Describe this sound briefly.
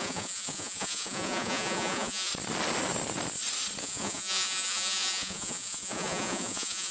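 Handheld electric marble cutter with a diamond blade cutting a curve into a marble slab.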